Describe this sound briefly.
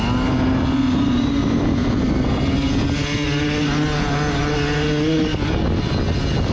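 Pit bike's small single-cylinder engine heard onboard at full lap pace, revving up hard out of each corner and dropping off into the next, over and over, over a steady rush of wind noise.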